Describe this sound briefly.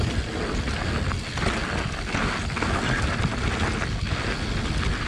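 Mountain bike running fast down a dirt and gravel trail, heard from a bike-mounted camera: steady wind buffeting the microphone over the rumble of knobby tyres on the loose surface, with frequent short knocks from bumps.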